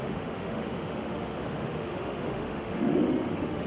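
Steady, even hiss of room noise in a large hall, with a faint voice murmuring briefly near the end.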